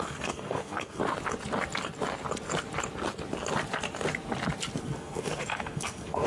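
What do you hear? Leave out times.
Close-miked chewing and wet mouth clicks of someone eating spicy stir-fried gopchang with chewy Chinese glass noodles, in an irregular run of smacks.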